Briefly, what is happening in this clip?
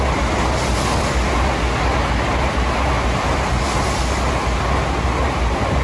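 Tokaido Shinkansen bullet train passing through the station at speed without stopping: a loud, steady rush of air and rail noise with a deep rumble.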